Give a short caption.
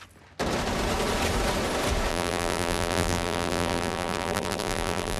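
Sustained automatic rifle fire from several guns at once.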